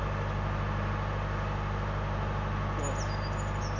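A narrowboat's inboard diesel engine running steadily, a low even drone.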